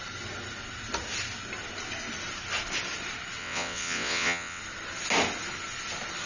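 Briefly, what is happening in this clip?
Kitchen handling sounds: scattered light clicks and knocks of stainless steel bowls and utensils over a faint steady hiss.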